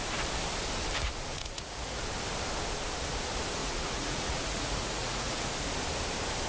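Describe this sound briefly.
Steady, even hiss with no clear source.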